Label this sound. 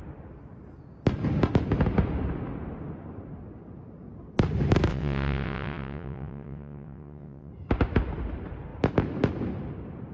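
fireworks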